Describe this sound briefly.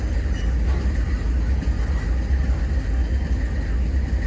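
Intermodal freight train's well cars rolling slowly past, a steady low rumble of wheels on the rails.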